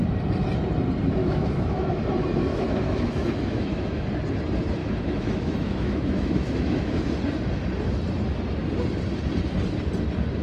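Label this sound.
freight train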